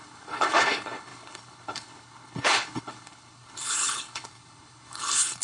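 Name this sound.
tape runner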